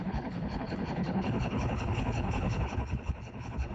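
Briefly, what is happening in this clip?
A gauge 0 model train rolling along its track, heard from a camera riding on the train: a steady rumble and clatter of metal wheels on the rails.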